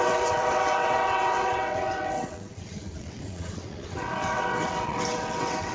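Locomotive air horn sounding a long, steady chord that breaks off about two seconds in and starts again a second and a half later. Underneath it the freight cars rumble and clatter as they roll past.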